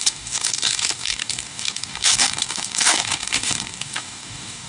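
A baseball card pack's wrapper being crinkled and torn open by hand, with the loudest rips a little past the middle. The crackling stops about a second before the end.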